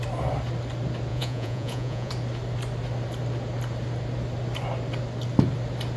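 Metal spoon scraping and clinking against a stainless steel bowl as bibimbap is mixed, a scatter of small light ticks with one sharper clink near the end. A steady low hum runs underneath.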